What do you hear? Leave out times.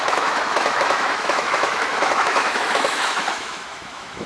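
Jan Shatabdi Express passenger coaches passing close at full speed: a loud, steady rush of wheel and rail noise.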